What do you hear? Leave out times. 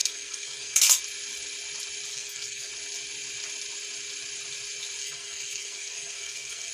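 Thick tomato-based menudo sauce simmering in a pan: a steady hiss with small pops and ticks over a faint steady hum.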